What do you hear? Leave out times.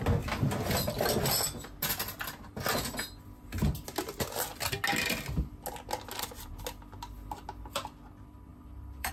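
Spoon tapping and scraping against a small bowl while yogurt is spooned out of a plastic pouch.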